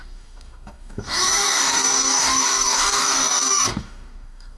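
Cordless drill driving a screw through a cast stone siding panel's flashing into the wall. The motor spins up about a second in, runs at a steady pitch for under three seconds, and stops suddenly.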